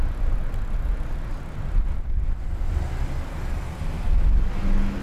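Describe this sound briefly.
Road traffic at a street intersection: vehicle engines running.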